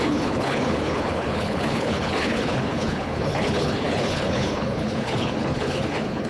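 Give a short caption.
Freight train crossing a steel railway bridge.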